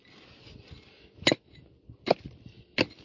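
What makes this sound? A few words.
pickaxe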